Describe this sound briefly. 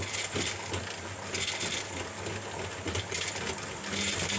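Front-loading washing machines running a quick wash.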